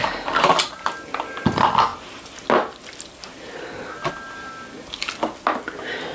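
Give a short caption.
Raw beef cubes being handled and dropped onto the metal meat tray of a meat grinder that is switched off: soft handling sounds with a few sharp clinks and knocks.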